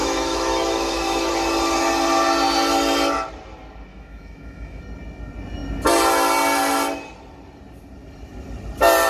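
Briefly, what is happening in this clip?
Union Pacific freight locomotive's air horn blowing the grade-crossing signal, a chord of several notes: a long blast, a short one.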